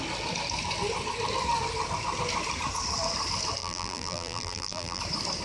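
HO-scale model diesel railcar running on its track: a steady small-motor whirr with wheel noise and light, even clicking, and a higher hiss joining about two and a half seconds in.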